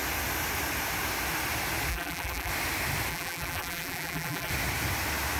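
Steady rush of a large fountain: many water jets spraying up and splashing down into a shallow pool.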